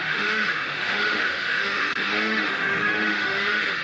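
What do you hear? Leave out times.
Snowmobile engine running under throttle.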